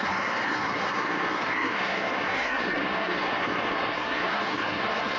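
Bangladesh Railway's Sagordari Express passenger coaches rolling past on the rails, a loud, even running noise with faint steady hums through it.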